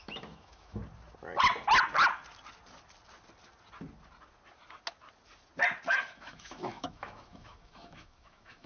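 A dog barking: three quick barks about a second in, then two more about five and a half seconds in.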